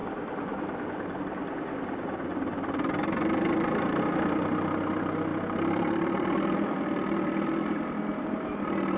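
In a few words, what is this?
bulldozer engine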